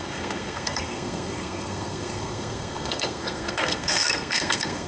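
A few faint metallic clicks and clinks as a nut is turned by hand on a long bolt of the rock guard's metal bracket. They cluster about three to four and a half seconds in, the loudest just after four seconds, with quiet around them.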